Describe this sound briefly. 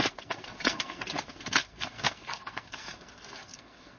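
Plastic clicks and knocks from a Mitsubishi Pajero's lowered glovebox as items are taken out of it and handled, with a short rustle of packaging.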